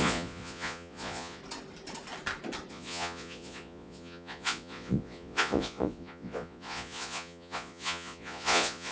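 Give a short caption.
Kittens scrambling about, with a kitten climbing over a wire-and-plastic pen divider: a run of irregular clicks, scrapes and rattles of claws on wire and plastic.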